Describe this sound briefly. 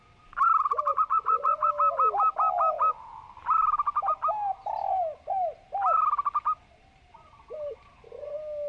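Several doves cooing together: spotted dove (tekukur), zebra dove (perkutut) and local puter dove.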